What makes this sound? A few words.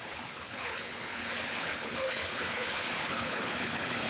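freight train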